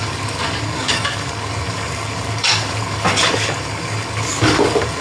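Pork chops and vegetables sizzling in a frying pan over a steady low hum, with a few sharp clatters of plates and dishes about halfway through and again near the end.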